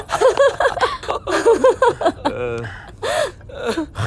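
A person's voice in a run of short, breathy gasping cries without clear words, with a brief creaky buzz about two and a half seconds in.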